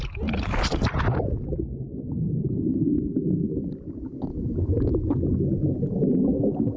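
A person plunging into the sea with an action camera: a splash about half a second in, then muffled underwater bubbling and rumbling for several seconds, and splashing again as the camera comes back up through the surface near the end.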